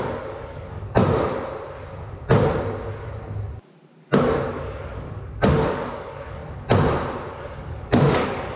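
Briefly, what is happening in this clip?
Sledgehammer blows on a steel bracket on a Kenworth truck frame, knocking off rusted parts.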